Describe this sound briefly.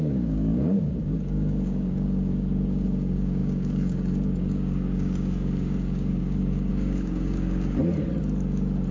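2005 Yamaha YZF-R1's inline-four engine through straight pipes, running at low revs with a few short throttle blips.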